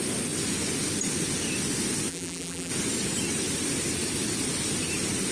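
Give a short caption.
Steady low rushing of a river running high and noisy with rising water.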